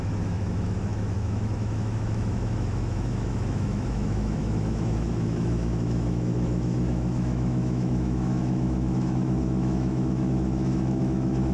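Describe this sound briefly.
Ford Tri-Motor's three radial engines and propellers at takeoff power, heard from inside the cabin.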